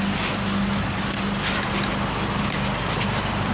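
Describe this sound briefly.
Canvas tent fabric being handled and spread out on grass.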